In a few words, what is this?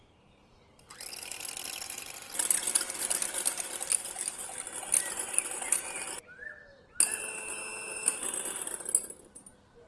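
hand mixer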